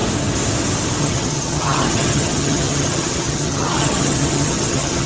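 Concept2 indoor rower's air flywheel whooshing as it is driven round, swelling with each stroke about once every two seconds, rowed at light pressure.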